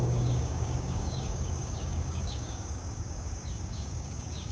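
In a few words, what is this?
insects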